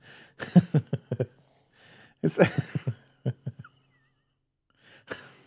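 A man laughing quietly in short breathy bursts of stifled giggles, with pauses between them and a breath near the end.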